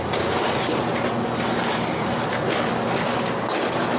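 Paper greeting cards and envelopes rustling and shuffling as they are flipped through and pulled from a box, with a louder rustle near the end.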